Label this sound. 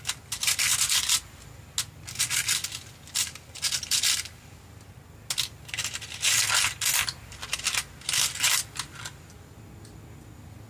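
metal charms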